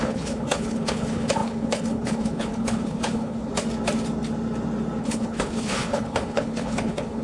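Silicone spatula scraping and tapping along the edges of a raw meatloaf on a foil-lined baking sheet: a string of irregular light clicks and scrapes against the foil and pan, over a steady low hum.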